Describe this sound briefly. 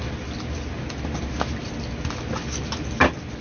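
Oracle cards being shuffled and handled by hand: faint scattered taps and rustles.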